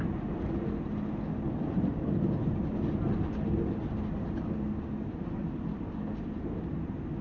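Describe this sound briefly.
Running noise of a JR Hokkaido 789 series 1000 subseries limited express electric train at speed, heard from inside the carriage. A steady rumble of wheels on rail carries a low hum.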